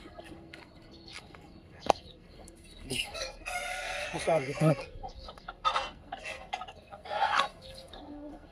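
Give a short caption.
A flock of desi chickens clucking and calling in short bursts.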